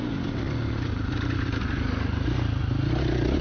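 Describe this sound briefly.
2023 KTM 450 SX-F's single-cylinder four-stroke engine at race pace, heard from the rider's helmet camera, revving up and dropping back over and over as the throttle is opened and shut.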